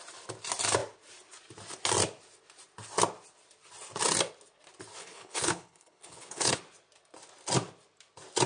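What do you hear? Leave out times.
Cardboard shipping box being opened by hand.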